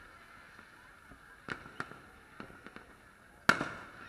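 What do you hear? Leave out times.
Fireworks going off over a beach crowd: scattered sharp bangs.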